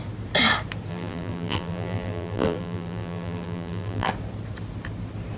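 A short rustle, then three sharp, separate clicks about a second apart: small hard plastic pieces knocking together as they are handled.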